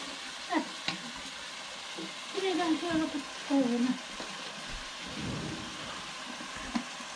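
Food sizzling as it fries in a pan, a steady hiss, with a few light clicks.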